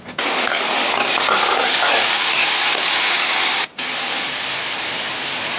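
Steady hiss of steam and boiling water under a bamboo rice steamer of black rice, with a few faint clicks; it breaks off for an instant about four seconds in and carries on.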